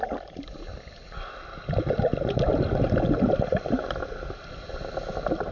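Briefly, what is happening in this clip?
A scuba diver's breathing through the regulator, with exhaust bubbles gurgling, heard dull and low underwater.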